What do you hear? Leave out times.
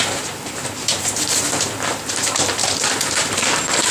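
Poodle puppies playing and tugging at a black plastic sheet: quick crinkling and rustling of the plastic, with scattered small clicks and scuffles.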